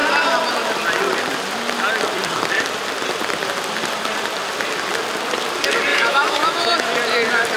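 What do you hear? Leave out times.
Steady rain falling on an open football pitch.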